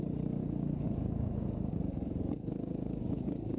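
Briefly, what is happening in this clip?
Dirt bike engine heard from the rider's helmet camera while riding single track, its pitch rising and falling as the throttle is opened and closed, with occasional clatter from the trail.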